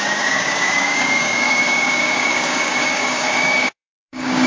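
Electric stand mixer running at speed, its beater whipping vegetable cream in a stainless steel bowl: a steady motor whine that rises a little in pitch over the first second or so and then holds. The sound cuts out for a moment about four seconds in and comes back.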